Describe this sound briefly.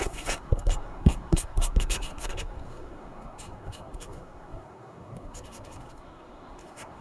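Pen scratching across a notebook page as someone writes.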